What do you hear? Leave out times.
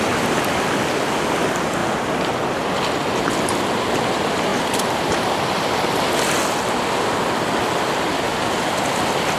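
The Klutina River's current rushing steadily past the bank.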